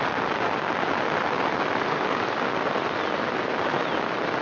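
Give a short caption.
Heavy rain falling steadily on floodwater over paddy fields, a constant hiss of drops on the water.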